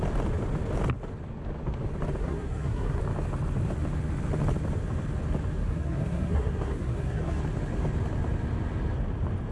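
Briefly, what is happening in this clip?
Kymco's engine running steadily under way, mixed with wind noise on the microphone.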